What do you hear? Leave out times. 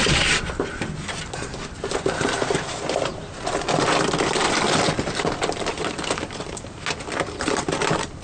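Irregular rustling with scattered clicks and light knocks: hands working a transport box and the wooden coop's door as quail are moved into the coop.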